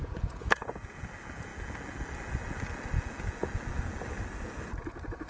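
Underwater noise picked up by a camera held below the surface on a shallow reef: a low rumble of moving water, a sharp click about a second in, a steady hiss for a few seconds, then a fast, even pulsing near the end.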